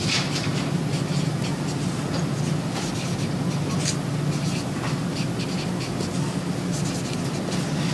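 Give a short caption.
Stylus writing on a tablet screen.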